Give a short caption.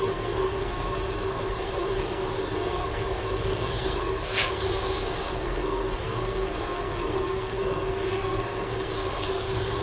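Steady electric hum of a luthier's heated bending iron running while a thin, wet padauk veneer is pressed against it by hand.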